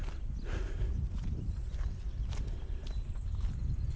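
Footsteps of a person walking on a park path, roughly one step a second, over a steady low rumble of noise on the camera's microphone.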